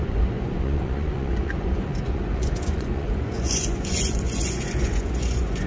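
A small plastic box of Miyuki Delica glass seed beads being pried open by hand, then tipped so the tiny beads trickle out with a light, crisp rattling from about three and a half seconds in. A low steady hum lies underneath.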